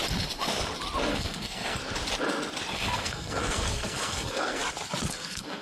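Hurried footsteps crunching through dry leaf litter and loose rocks, with hard panting breaths about twice a second and occasional sharp crackles of twigs and stones.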